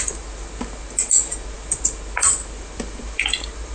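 Computer keystrokes, about half a dozen scattered clicks, some in quick pairs, as a line of code is copied and pasted.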